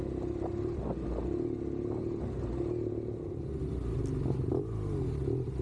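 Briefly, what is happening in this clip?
Motorcycle engine running steadily under way, with a few sharp knocks and rattles along the rough track.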